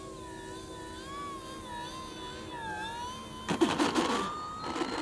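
Brushless electric motor and propeller of a foam RC Cessna 182 whining on approach, the pitch wavering as the throttle changes. About three and a half seconds in, the wheels hit the asphalt runway in two loud, rough rolling bursts, and the motor whine starts rising steadily as the throttle comes up for a touch-and-go.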